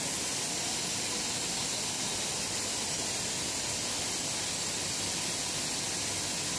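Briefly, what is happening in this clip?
Steady, even hiss of a biscuit production line's machinery running in a factory hall.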